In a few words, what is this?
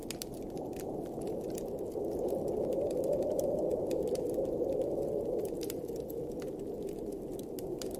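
fireplace fire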